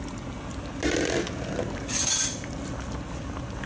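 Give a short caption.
Chopped vegetables tipped from a plate into a pan of simmering tomato sauce.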